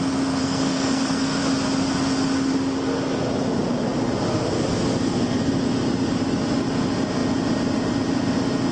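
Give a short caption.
Caterpillar 3126 inline-six diesel engine of a military surplus generator set running at a steady governed speed, loud and even, with a steady hum over it throughout.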